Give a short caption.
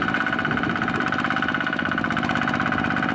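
Two-wheel walking tractor's single-cylinder diesel engine running hard under load as the driving wheels spin to drag a stuck, rice-laden trailer.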